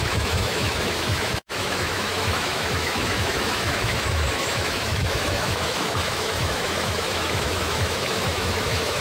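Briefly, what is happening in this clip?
Water running and splashing steadily at a small wooden water wheel.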